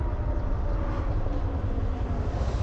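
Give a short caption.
Motor scooter engine running steadily while being ridden along a road, heard from the rider's seat.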